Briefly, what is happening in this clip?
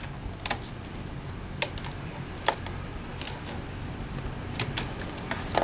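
Irregular light clicks and taps, some in quick clusters, as a kitten bats a plastic pen around a desktop, with a steady low hum underneath.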